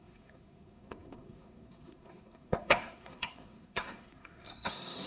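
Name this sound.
splash shield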